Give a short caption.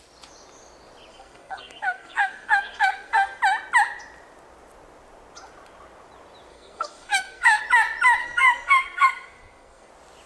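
Turkey yelping.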